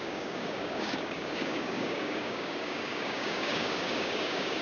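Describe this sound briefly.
Ocean surf on a beach.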